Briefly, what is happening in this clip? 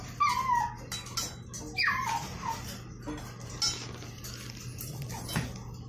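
Corgi puppy at play giving short, high yips that fall in pitch.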